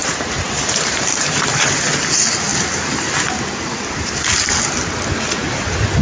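Crackling and rustling of dry leaf litter, twigs and grass being walked through and pushed aside, with a sharper crack about four and a half seconds in.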